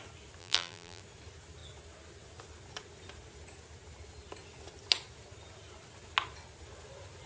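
Wooden jigsaw puzzle pieces clacking against each other and the hard floor as they are set in place: a handful of sharp clicks at irregular intervals, over a low steady hum.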